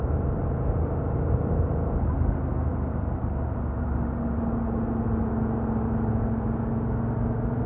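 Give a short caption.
A Yamaha MT-07's 689 cc parallel-twin engine with its stock exhaust, running steadily on the move over wind and road rumble.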